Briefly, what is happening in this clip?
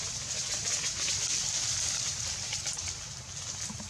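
Outdoor ambience: a steady low rumble with a faint high hiss, and a few short crackles of dry leaves being rustled.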